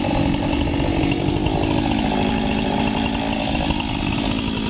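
Husqvarna chainsaw running steadily, its engine note shifting a little partway through as the saw is brought to the base of the trunk.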